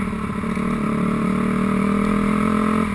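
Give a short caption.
2006 Honda CRF250R's single-cylinder four-stroke engine running under way at a fairly steady pitch.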